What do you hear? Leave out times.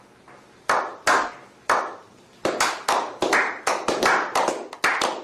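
A small group clapping hands in a slow clap.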